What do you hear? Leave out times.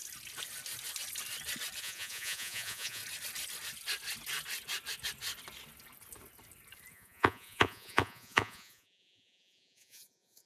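Tap water running and splashing over fresh herbs in a wicker basket as hands rinse them. After a short silence, a vegetable peeler scrapes the skin off a cucumber.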